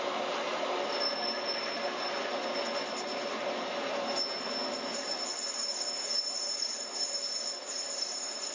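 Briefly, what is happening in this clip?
Metal lathe turning a brass workpiece while a cutting tool feeds into it: a steady, noisy cutting sound with a high squealing whine on top.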